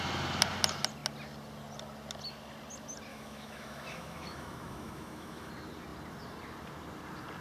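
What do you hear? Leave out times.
Fendt tractor's diesel engine running as it pulls a cultivator through a worked field, with a few sharp clicks from the implement.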